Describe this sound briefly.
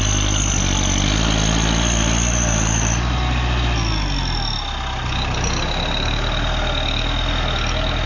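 Kubota L5018 tractor's diesel engine working steadily while pulling a rotary tiller through dry soil.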